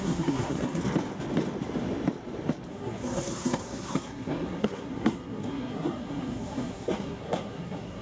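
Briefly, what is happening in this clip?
Night Riviera sleeper's Mark 3 coaches rolling out over the rail joints, wheels clicking and rumbling, the sound fading steadily as the train draws away.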